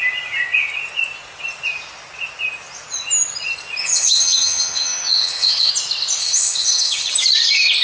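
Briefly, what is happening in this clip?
Birds chirping and singing.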